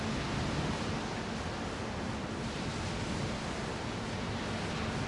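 Small ocean surf washing onto the beach: a steady rushing hiss that swells slightly now and then.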